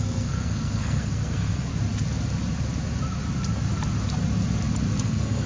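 Steady low rumble, with a few faint short clicks.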